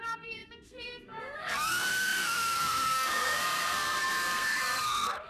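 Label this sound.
screaming, explosion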